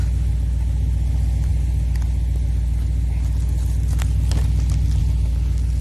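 A steady low rumble like a car engine idling, with a couple of light clicks from cardboard and plastic packaging being handled about four seconds in.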